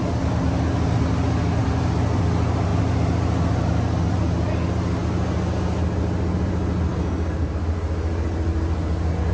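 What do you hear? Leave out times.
454 SS Chevy pickup's big-block V8 running through a full 3-inch exhaust with Magnaflow bullet mufflers.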